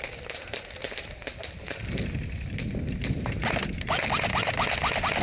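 M4-style airsoft electric gun firing a quick string of semi-automatic shots, about four or five a second, starting a little over halfway in, each shot a sharp crack with a short whir of the gearbox.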